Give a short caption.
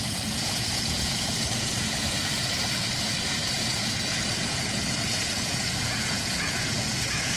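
Tiered fountain splashing steadily into its basin, an even hiss of falling water with a low rumble beneath.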